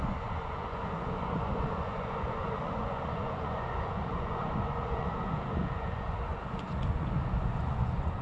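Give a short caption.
Steady wind noise on the microphone with the tyre rumble of an electric bicycle rolling along a paved path, and a faint steady hum underneath.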